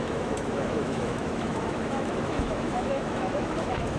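Several people talking at once, none clearly, over steady road traffic noise.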